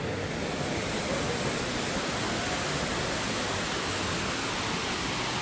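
Steady rushing of Tad Yuang waterfall, an even, unbroken wash of falling water.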